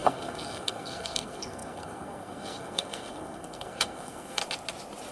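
Scattered light clicks and rustling of handling noise as a cloth sheet is pulled back and a plastic bag is handled on a metal-framed bed.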